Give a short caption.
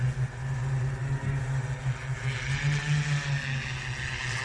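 An electric multirotor crop-spraying drone's motors and propellers droning as it flies in close to the microphone and away again.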